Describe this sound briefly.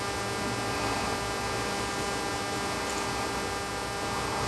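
Steady electrical mains hum with a buzzy edge, with a few faint handling knocks and rustles.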